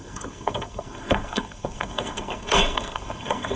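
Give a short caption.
Irregular plastic clicks and taps as a plasma filter assembly is pressed and clipped onto an air conditioner's indoor-unit heat-exchanger coil.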